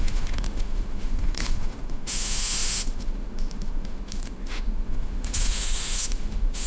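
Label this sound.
cockroach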